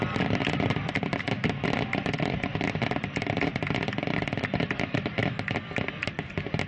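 Rapid-fire starmine fireworks: a dense crackling of many small pops from gold crackle stars over a low rumble of bursts, thinning out near the end.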